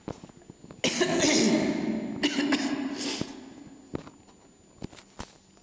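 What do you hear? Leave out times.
A person coughing.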